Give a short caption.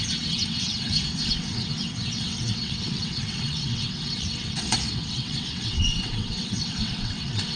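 Birds chirping and calling outdoors.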